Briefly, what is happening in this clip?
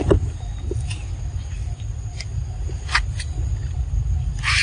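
A macaque biting into and chewing a mango.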